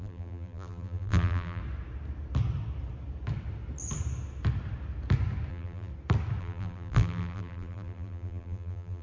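A basketball bouncing on a hardwood gym floor: about seven echoing bounces, irregularly about a second apart. There is a brief high sneaker squeak about four seconds in.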